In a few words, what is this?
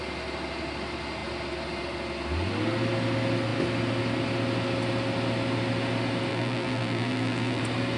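bulldozer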